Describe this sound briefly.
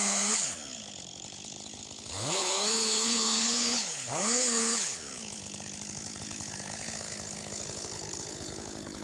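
Two-stroke chainsaw revving briefly and dropping back to idle.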